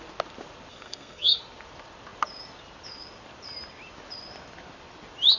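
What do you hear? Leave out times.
Songbird calls.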